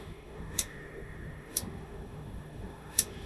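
Computer mouse clicking about five times, faint and irregularly spaced, with the strongest click about three seconds in.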